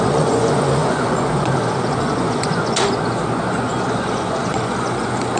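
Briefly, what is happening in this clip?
Scattered sharp clicks and taps from a handheld camera being handled and zoomed, over a steady low outdoor hum.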